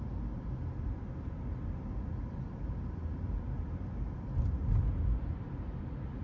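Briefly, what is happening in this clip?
Car driving along a city street, heard from inside the cabin: a steady low rumble of engine and road noise.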